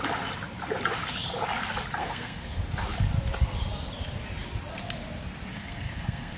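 Bare feet wading through a shallow stream, water splashing and sloshing irregularly with each step.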